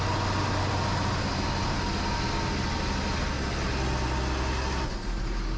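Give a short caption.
Fendt 926 Vario tractor's 6.9-litre six-cylinder diesel running steadily, heard from inside the cab, with a thin steady whine over the drone.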